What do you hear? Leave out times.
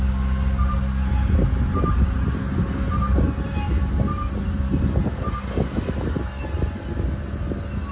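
Freight train boxcars rolling past.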